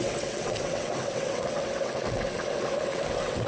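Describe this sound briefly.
Sliced onions sizzling as they brown in mustard oil in a nonstick frying pan, with a wooden spoon clicking and scraping against the pan as they are stirred.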